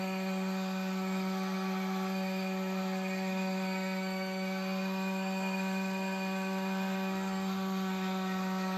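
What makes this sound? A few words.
sander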